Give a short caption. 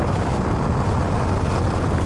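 Motorbike engine running steadily at cruising speed, with wind rushing over the action camera's microphone and tyre noise on the road.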